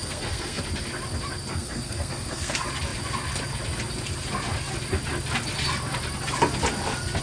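A steady high insect drone over a low hum, with a few faint clicks and rustles as bulbs are pulled out of a cut jackfruit by hand.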